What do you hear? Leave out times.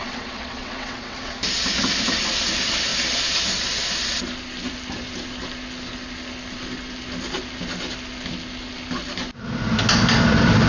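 Earthenware pot lid clinking as it is lifted off a pot of boiling rice.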